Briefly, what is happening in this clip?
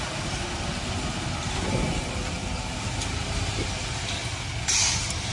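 Steady low engine rumble of a Ford Ranger Raptor pickup's diesel engine as the truck creeps over soft dirt in four-wheel drive high.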